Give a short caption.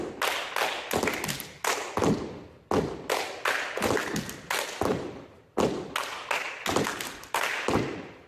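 Cheerleaders clapping and stomping a cheer rhythm on a wooden gym floor.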